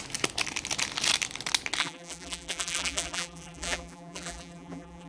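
A small crinkly LOL Surprise packet being crumpled and pulled open by hand, with dense crackling for about three and a half seconds and then a few last crackles.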